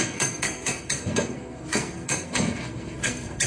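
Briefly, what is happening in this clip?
Hammer striking metal on a septic vacuum truck's pump fittings: a run of sharp metallic blows, each with a short ring.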